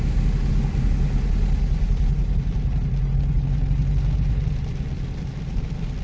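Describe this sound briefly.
Steady low rumble of a car driving on a wet road in the rain, heard from inside the cabin: engine and tyre noise with rain hiss.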